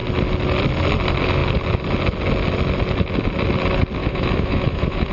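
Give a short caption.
Motorcycle engine running steadily at highway cruising speed, its tone creeping slowly higher, under a constant rush of wind and road noise.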